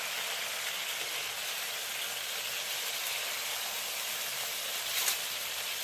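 Marinated muru fish shallow-frying in hot oil in a nonstick pan, a steady sizzle, with one short click about five seconds in.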